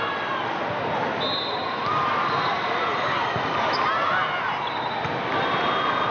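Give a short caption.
Sounds of an indoor volleyball match in a large hall: sneakers squeaking on the sport-court floor and occasional sharp ball hits, over a steady din of many voices.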